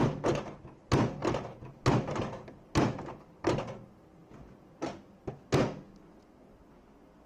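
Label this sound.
knocking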